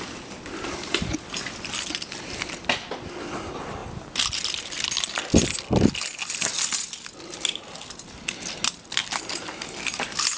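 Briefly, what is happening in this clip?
Keys jingling, with irregular scraping, rustling and knocks from handling a sleet-coated car.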